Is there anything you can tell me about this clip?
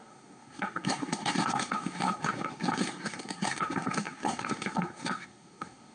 objects shaking on wooden table